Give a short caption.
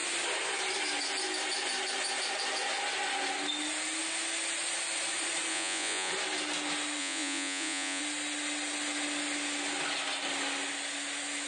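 Eurobore magnetic drill's electric motor running at a steady pitch. The pitch sags and recovers several times as the cutter is fed into the steel with the feed handle, the motor slowing under cutting load.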